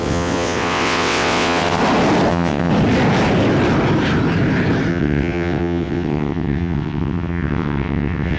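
Aero L-29 Delfín jet trainer flying past, its single turbojet making a loud, wide rushing noise that swells to a peak one to three seconds in and then slowly fades.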